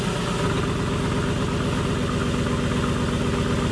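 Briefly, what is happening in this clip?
2020 Aston Martin Vantage's twin-turbo V8 running at idle, heard from close behind its exhaust tips.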